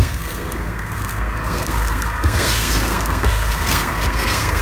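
Dough being kneaded by hand in a stainless steel bowl: soft squishing and pressing of the sticky flour-and-egg dough. A sharp knock comes just after the start, and a few lighter taps follow.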